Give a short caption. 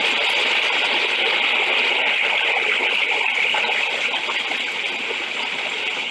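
Fast-flowing river gurgling and rushing in a steady stream of water noise.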